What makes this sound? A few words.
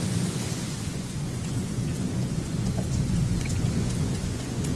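thunderstorm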